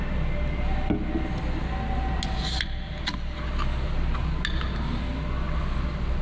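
Scattered clicks and knocks from handling a takeaway meal and a drink, over a steady low hum, with a brief hiss about two and a half seconds in.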